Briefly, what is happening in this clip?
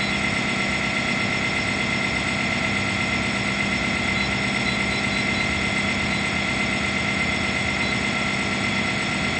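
Machinery running at a steady idle: an even engine-like hum with several steady tones, unchanging throughout.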